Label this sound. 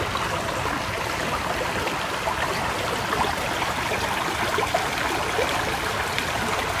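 creek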